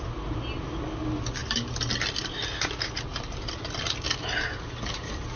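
A plastic drinking bottle being handled as it is drunk from and lowered: a run of light clicks and crinkles, clustered a second or two in and again near the end, over a steady low hum.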